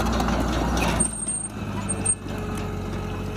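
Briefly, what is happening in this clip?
Komatsu D31PX bulldozer's diesel engine running steadily, a low drone whose pitch and level shift a few times as it works.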